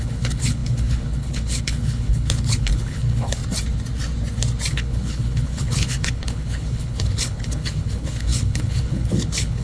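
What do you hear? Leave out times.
Wooden 7 mm knitting needles clicking lightly against each other, with the yarn rubbing, as a row of knit stitches is worked: a quiet, irregular run of small clicks.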